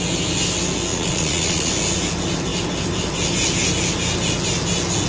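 Small battery-powered handheld mixer running with a steady whir as it blends Refectocil eyebrow tint with its developer.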